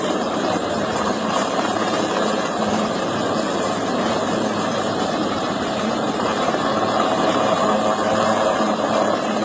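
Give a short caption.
An engine running steadily.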